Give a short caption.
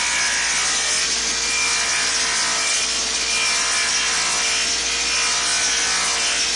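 Axe-handle turning lathe running steadily.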